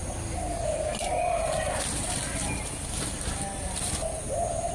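Dry kindling sticks crackling as they catch fire and are pushed into a clay stove, with a sharp snap about a second in. A faint wavering animal call runs underneath.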